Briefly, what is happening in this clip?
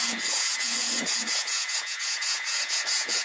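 Turning tool cutting into an areca stump spinning on a wood lathe: a steady scraping hiss peppered with rapid clicks as shavings fly off.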